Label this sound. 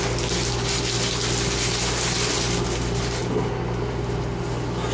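paper wrapper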